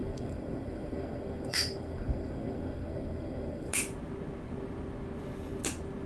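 Four sharp hand snaps, spaced about two seconds apart, made to trigger a PC case's sound-reactive RGB lighting, over a faint steady hum.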